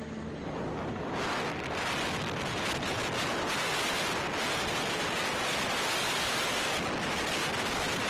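Loud, steady wind noise buffeting the microphone of a vehicle moving at road speed. A faint engine hum at the very start is soon drowned out by the wind.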